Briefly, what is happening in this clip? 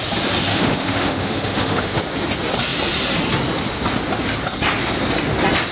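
Automatic wire harness processing line running: a dense, steady mechanical clatter of many small clicks and knocks from its pneumatic stations and crimping presses, over a constant high hiss.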